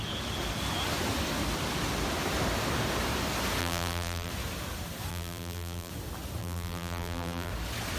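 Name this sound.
ocean waves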